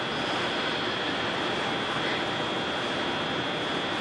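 Steady background room noise with no speech: an even hiss at a constant level, with a thin, high, steady whine running through it.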